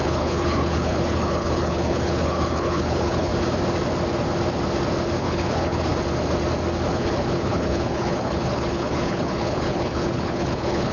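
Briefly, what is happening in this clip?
Heavy diesel machinery running steadily, with a constant droning engine note.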